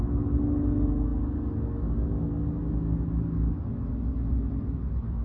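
BMW M2 Competition's twin-turbo straight-six running steadily while the car is driven, with a low road rumble. The engine note drops slightly about three and a half seconds in.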